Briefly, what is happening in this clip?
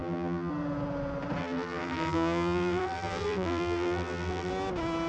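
Suter MMX 500 two-stroke V4 racing motorcycle engine under hard riding. The pitch dips and climbs back up through a corner.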